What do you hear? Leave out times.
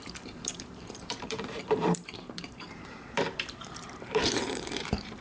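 Close-up eating sounds from curry instant noodles: wet chewing and slurping.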